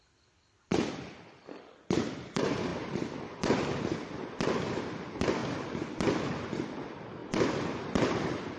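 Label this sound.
fireworks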